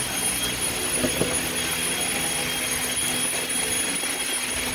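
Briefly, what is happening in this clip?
An automatic honey filling and capping machine running with a steady mechanical hum. Short hisses like air being let out come several times.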